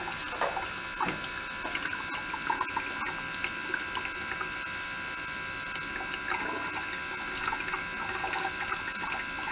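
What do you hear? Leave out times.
Water running from a plastic tube into a small glass tank and churning around a submerged ultrasonic probe.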